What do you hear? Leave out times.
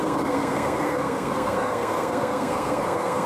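Departing steam-hauled charter train, its coaches rolling away over curved pointwork with a steady rumble of wheels on rail.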